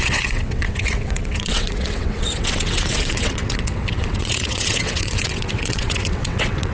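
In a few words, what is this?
crinkling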